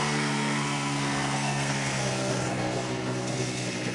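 Small engine of a youth ATV running at a steady, even pitch, with a constant hiss behind it.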